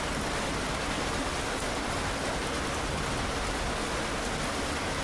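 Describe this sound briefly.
Steady rain falling.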